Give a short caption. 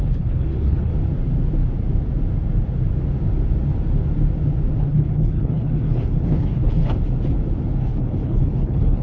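Steady low rumble of a car driving on a snow-covered road, heard from inside the cabin: engine and tyre noise.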